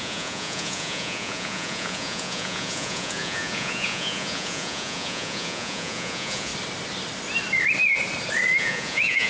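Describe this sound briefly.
Small songbirds singing in the background.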